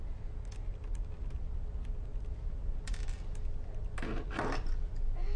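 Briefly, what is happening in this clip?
Light clicks and taps from handling a laptop lid, its LCD panel and small screws with a screwdriver.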